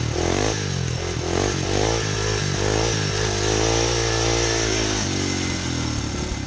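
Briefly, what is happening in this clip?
Honda 400EX quad's single-cylinder four-stroke engine under way, revving up and down as it is ridden.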